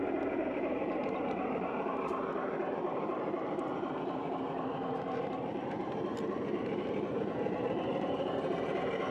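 Large-scale garden model train rolling along the track, heard from a car in the train: a steady rumble of wheels on rail with a couple of faint clicks.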